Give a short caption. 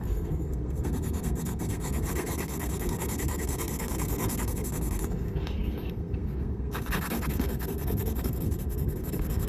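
Graphite pencil shading on paper: faint, steady scratching strokes in stretches, with brief pauses between them.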